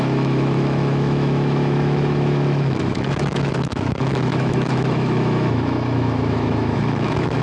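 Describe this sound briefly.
Kawasaki KLR650's single-cylinder four-stroke engine running steadily under way, its pitch dipping and rising a few times.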